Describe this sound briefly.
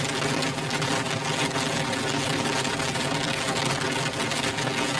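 Rain beating on a windowpane: a dense, steady patter of drops on glass.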